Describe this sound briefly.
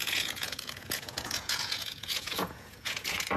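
Aluminium foil crinkling and tearing as gloved hands peel and pull at it.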